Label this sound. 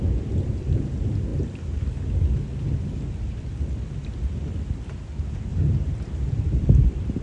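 thunderstorm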